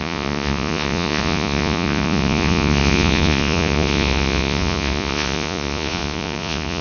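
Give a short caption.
Road traffic passing by.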